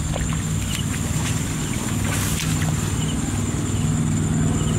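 Hands rustling and pulling in wet grass and mud, with scattered small clicks and one sharper click about two and a half seconds in, over a steady low hum and a faint, steady high tone.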